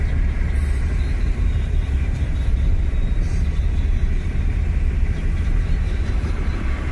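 Steady low rumble of a car cruising along a highway, heard from inside the cabin: tyre and engine noise, heaviest in the deep bass.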